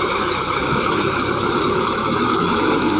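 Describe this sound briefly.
Kubota M6040SU tractor's diesel engine working under load while its rotary tiller churns through wet paddy mud.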